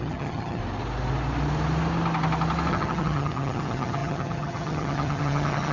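Old truck engine running and revved twice, its pitch climbing and dropping back each time, while it pours out thick exhaust smoke.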